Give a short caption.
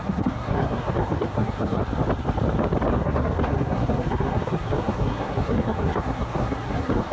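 Wind buffeting the phone's microphone: a loud, uneven rumble with gusty crackling.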